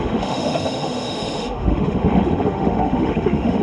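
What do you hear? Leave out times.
Scuba diver breathing through a regulator underwater.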